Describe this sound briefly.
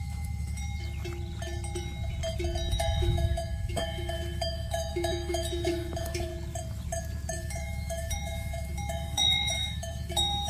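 Neck bells on a herd of grazing goats, ringing and clanking unevenly as the animals move.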